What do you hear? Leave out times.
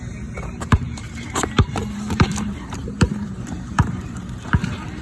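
Rubber basketball bouncing on asphalt.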